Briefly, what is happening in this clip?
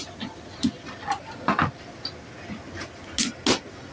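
Serving spoon clicking and scraping against a cooking pot and plastic plates as cooked greens are dished out. A scatter of light, irregular clicks.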